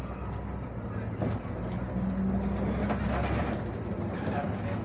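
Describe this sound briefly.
MAN NÜ 280 city bus's diesel engine running as the bus drives along, heard from inside the bus with a steady low hum and interior rattles.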